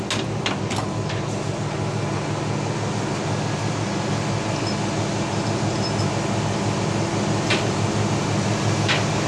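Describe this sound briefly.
Metal tools clicking and knocking against the bolts of a steel tank manhole cover as it is bolted shut, in sharp scattered strikes, over a steady machinery hum.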